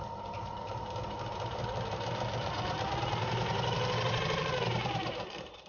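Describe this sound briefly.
Sewing machine stitching through two layers of cloth while sewing a double top-stitched seam.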